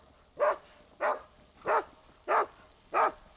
Rataje nad Sázavou, Česko - sníh a psi
procházks ve sněhu pod Pirksteinem kolem psů